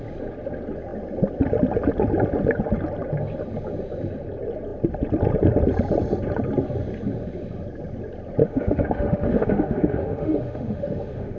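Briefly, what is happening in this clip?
Scuba divers' exhaled breath bubbling out of their regulators, heard underwater.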